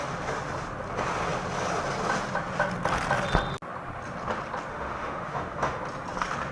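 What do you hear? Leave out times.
Plastic wrap crinkling and rustling as photo frames are unwrapped and handled.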